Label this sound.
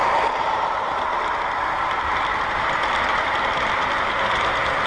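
model train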